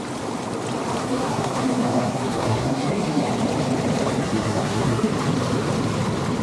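Steady rushing of ocean surf washing over the shore, rising over the first couple of seconds and then holding even.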